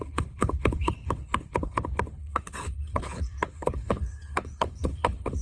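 Cleaver rapidly chopping garlic on a round wooden chopping board: a fast, even run of sharp knocks, about six a second, with a short break about halfway.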